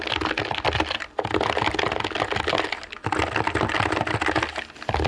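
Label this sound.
computer keyboard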